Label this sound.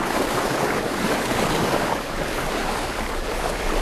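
sea waves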